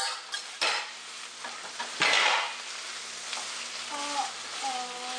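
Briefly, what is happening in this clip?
A utensil scraping and clinking around inside a stainless steel saucepan as it is stirred.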